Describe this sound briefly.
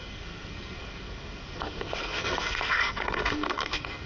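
Handling noise.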